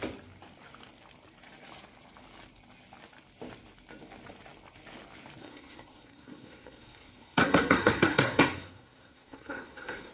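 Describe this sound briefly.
Wooden spatula stirring chicken pieces in thick simmering gravy in an aluminium pot, scraping and knocking against the metal.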